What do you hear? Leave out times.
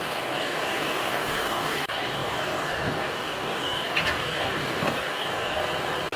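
Steady background noise, like a distant machine or traffic, with a few light knocks spread through it.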